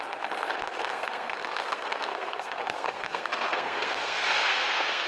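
Aerial fireworks going off: a dense, continuous crackle of small pops, with a few heavier bangs about three seconds in and again near the end.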